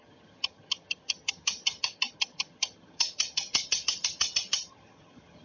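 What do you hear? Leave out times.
Small steel hammer tapping a lead fishing sinker held in the fingers, beating the lead flat.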